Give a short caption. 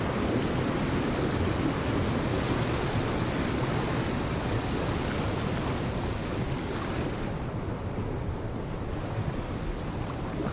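Wind buffeting the microphone: a loud, steady rushing rumble with no break.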